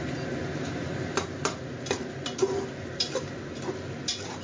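Beef and spices frying in a pressure cooker pot with a steady sizzle, while a metal spoon stirs and scrapes through them. The spoon knocks against the pot rim several times from about a second in.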